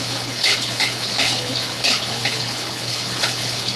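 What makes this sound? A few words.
frying food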